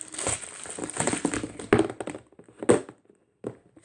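Plastic slime tubs and jars being picked up, shuffled and set down on a wooden floor: a run of rustles, knocks and clatters, the sharpest about two and three seconds in, then a brief lull.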